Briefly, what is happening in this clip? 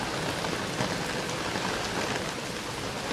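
Rain falling steadily: an even hiss dotted with tiny ticks of individual drops.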